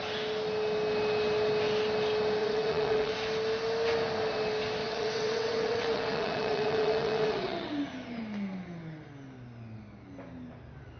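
Electric motor and fan running steadily with a hum and a rush of air, then switched off about seven and a half seconds in, its pitch falling as it winds down.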